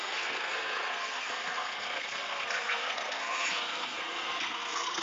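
Small petrol engine of a walk-behind rotary cultivator running steadily as its tines churn through soil.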